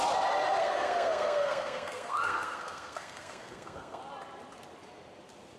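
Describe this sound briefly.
Kendo fencers shouting kiai during an attack: one long wavering shout.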